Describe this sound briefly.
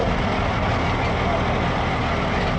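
Engine of a crane truck running steadily to power its truck-mounted crane as it hoists poles off the bed.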